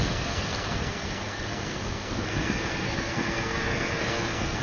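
Small scooter-moped engines running at cruising speed over a steady low rumble of the moving vehicle and wind. About halfway through, a steady engine whine joins in.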